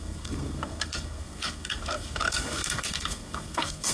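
Irregular small clicks and a brief scrape of hand work on a diecast model car's plastic chassis as a screw is worked out of its underside.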